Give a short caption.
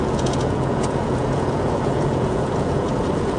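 A Jeep driving steadily along a gravel road.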